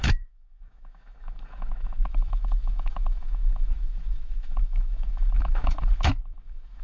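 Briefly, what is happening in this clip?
Mountain bike descending a rough dirt trail: low wind buffeting on the microphone and rapid clattering of the bike over loose stones.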